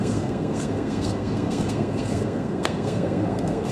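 Steady supermarket background noise: a low hum with a few faint clicks and knocks.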